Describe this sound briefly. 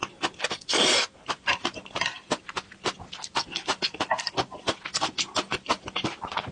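Close-miked eating sounds: spicy stir-fried noodles slurped up in short, loud gulps several times, between steady wet chewing and lip smacks.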